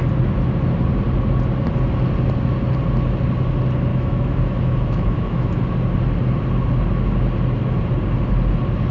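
Steady engine and road noise of a vehicle cruising along an open road: a constant low rumble with an even hum over it.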